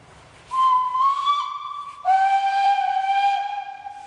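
Steam locomotive whistle sounding two blasts over a soft steam hiss: a higher note of about a second and a half that rises slightly, then straight away a lower note held about two seconds that fades out.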